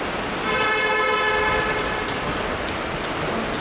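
A car horn sounds once, a steady held tone lasting a little over a second, over the constant background noise of an underground parking garage.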